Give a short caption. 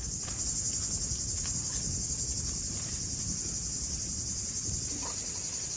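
Steady high-pitched chirring of a daytime insect chorus.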